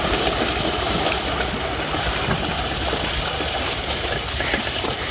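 Shallow river water splashing and flowing as water buffalo and a buffalo-drawn wooden cart wade through it: a steady wash of water with a few small splashes.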